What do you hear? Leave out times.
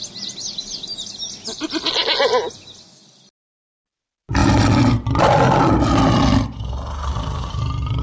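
A sequence of animal calls.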